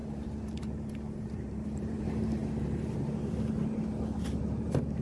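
Steady low drone of a boat engine running out on the water, with one sharp click about four and a half seconds in.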